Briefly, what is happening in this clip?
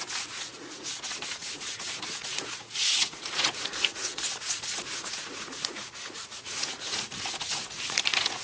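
Rubber-gloved hand working a wool pad back and forth over a leather strap, rubbing dye into the leather: a continuous scratchy scrubbing hiss made of many quick strokes.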